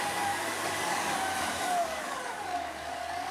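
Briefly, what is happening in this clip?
Homemade tractor's engine working under load while pushing snow with a front blade, its pitch rising and falling as it revs up and eases off.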